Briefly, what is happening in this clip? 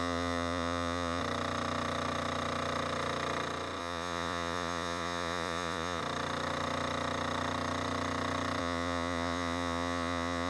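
Jensen 25G model steam engine running steadily at speed, a fast, even mechanical chatter, as it belt-drives its small generator.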